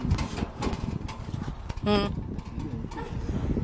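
Small metal clicks and rattles of a padlock and keys being worked at the latch of a roll-up storage-unit door, under low talk, with a brief voiced sound about two seconds in.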